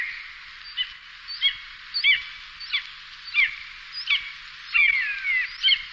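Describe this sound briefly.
Common buzzard (Buteo buteo) mewing.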